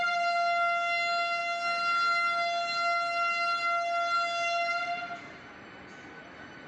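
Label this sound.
train horn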